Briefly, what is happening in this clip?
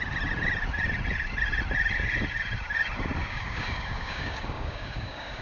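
Wind buffeting the action camera's microphone with a steady low rumble.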